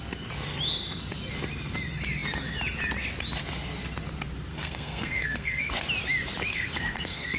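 Footsteps on a rough paved road, heard as irregular light clicks, with birds chirping in short rising and falling calls in the background.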